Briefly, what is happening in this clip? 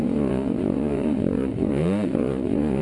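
Dirt bike engine revving up and down continuously as it is ridden over rough trail, with rattling from the bike.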